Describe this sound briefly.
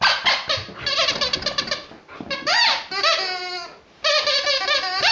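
Red squeaky dog toy squeaking again and again as the dog bites and shakes it: a quiet stretch, one squeak.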